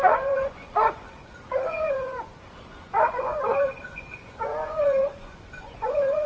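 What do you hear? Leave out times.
Hunting hounds baying and yelping in a repeated run of calls, several of them wavering and dropping in pitch, with more than one voice overlapping at times. This is typical of a pack giving tongue while on the trail of a wild boar.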